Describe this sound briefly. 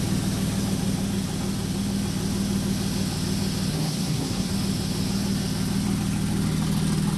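2003 Chevrolet S10's 4.3-litre V6 starting: a brief crank.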